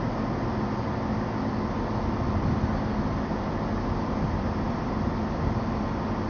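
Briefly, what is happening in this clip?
Steady drone of diesel train engines, a constant low hum over a wash of background noise with no sudden sounds.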